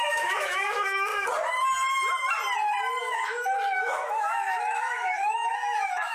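A dog howling, a run of long cries that waver up and down in pitch, one after another.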